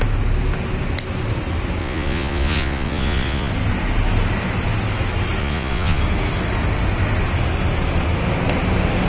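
Steady low rumble and hiss, with a few sharp metal clicks from pliers and a pointed tool working a deeply lodged nail out of a car tyre's tread.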